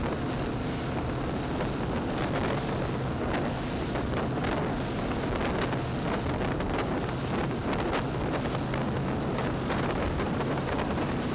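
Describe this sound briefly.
Cigarette-type offshore speedboat running fast, its engines droning steadily beneath loud wind rushing over the microphone and the hiss of spray from the wake.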